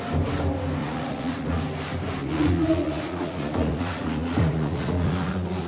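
Handheld whiteboard duster rubbed rapidly back and forth across a whiteboard, wiping off marker writing in quick, repeated scrubbing strokes.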